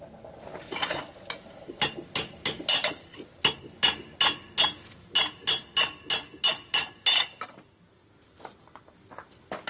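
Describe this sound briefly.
Hand hammer striking glowing-hot steel on a steel welding plate over an anvil.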